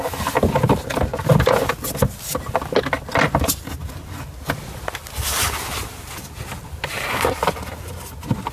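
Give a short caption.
Plastic scraping, rubbing and clicking as a cabin air filter cassette is slid and pushed into its housing behind the glovebox.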